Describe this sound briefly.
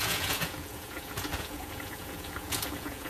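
Pan of loofah-squash and noodle soup simmering on the stove over a steady low hum, with a few short bursts of noisy bubbling or hissing.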